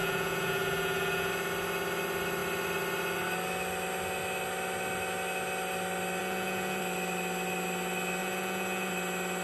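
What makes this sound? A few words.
hydraulic pump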